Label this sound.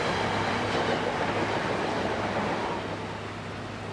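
train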